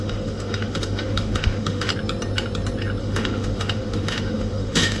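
Small irregular clicks and clinks of a spoon against a coffee cup as a cup of coffee is made and stirred, with a brief louder scrape near the end, over a steady low hum.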